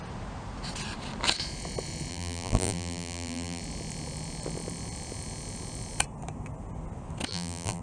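A camera's zoom-lens motor whirring steadily for about four seconds as the lens zooms out, starting about one and a half seconds in and stopping with a sharp click; a few other sharp clicks come before and after.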